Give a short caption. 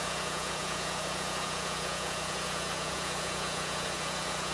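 Lucas swingblade sawmill running steadily, its engine held at a constant pitch as the circular blade is pushed slowly through a log.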